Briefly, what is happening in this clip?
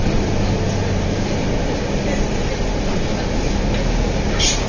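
Scania N320 city bus's diesel engine running with a steady low drone, heard inside the bus as it drives slowly. A few short hissing sounds come through.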